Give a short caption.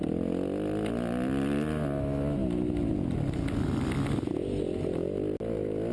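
Off-road motorcycle engine heard up close from the bike itself, revving up and dropping back again and again as the rider accelerates, shifts gears and backs off through the turns of a stubble-field motocross course.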